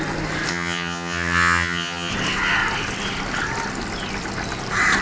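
Raw chicken pieces dropped by hand into boiling biryani gravy in an aluminium pot, with soft wet splashes and the gravy bubbling. Two brief faint calls can be heard, one a little under one and a half seconds in and one about four and a half seconds in.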